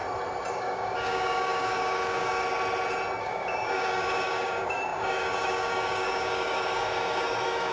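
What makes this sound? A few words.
model train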